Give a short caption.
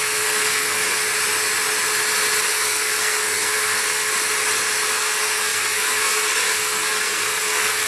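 Hand-held rotary grinder with an abrasive bit grinding carbon deposits out of the port of a Suzuki Smash 110 cylinder head.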